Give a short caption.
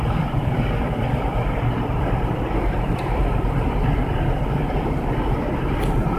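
Steady drone of commercial kitchen machinery, ventilation fans and refrigeration running together as a constant rushing hum with a deep low end.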